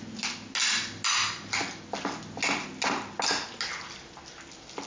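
Utensil scraping and clinking against a glass baking dish while stirring a thick mix of canned chicken, vegetables and cream of mushroom soup, about two strokes a second as the chicken chunks are broken up.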